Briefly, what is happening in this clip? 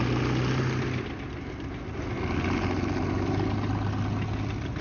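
T-34/85 tank's V-12 diesel engine running under load as the tank drives over rough ground, its note rising and falling with the throttle, over the clatter of its steel tracks.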